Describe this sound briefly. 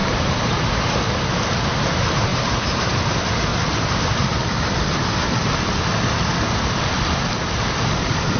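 Steady rushing of a small snowmelt stream running over rocks.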